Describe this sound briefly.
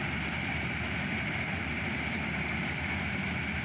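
John Deere 5055E-based combine harvester running steadily under load while cutting paddy in mud: the diesel engine and the threshing machinery.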